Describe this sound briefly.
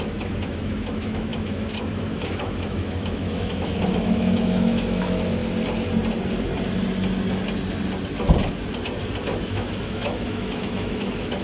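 Typhoon rain at night: scattered drops tick and tap close by over a steady low hum.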